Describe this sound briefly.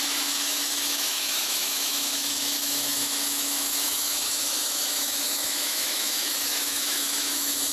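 Clarke single-disc rotary floor machine running steadily, sanding a laminate floor: a steady motor hum under a dense hiss from the pad abrading the surface.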